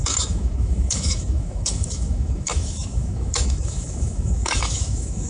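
Small hand hoe chopping into stony, gravelly soil, about seven sharp strikes roughly one a second, as a sample is dug out.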